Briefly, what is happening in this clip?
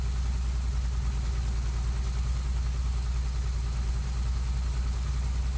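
Datsun 240Z's Nissan L-series straight-six, fitted with a crossflow head and six open intake trumpets, idling steadily. The owner suspects the spark plugs may just be fouled.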